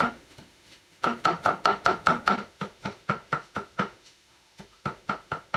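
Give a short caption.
Cleaver chopping spring onions on a thick wooden chopping block.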